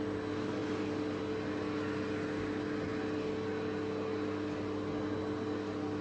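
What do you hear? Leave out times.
Red canister vacuum cleaner running steadily as its floor nozzle is worked over a tiled floor.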